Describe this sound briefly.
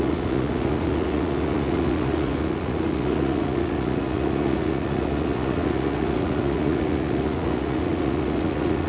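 Steady machine hum from the TIG welding setup running idle, with no arc struck.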